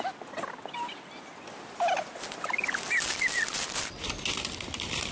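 Dry sticks and leaf litter crackling underfoot, with a loud burst of cracking about three seconds in. Short chirping bird calls sound now and then behind it.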